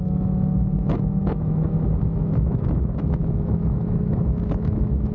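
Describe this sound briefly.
Suzuki GSX-R600's inline-four engine running at a steady cruise under way, its note drifting gently up and down, with wind rushing over the microphone.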